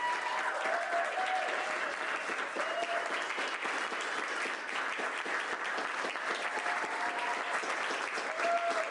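Audience applauding, breaking out suddenly as the horn and piano piece ends and going on steadily, with a few short cheers from voices over the clapping.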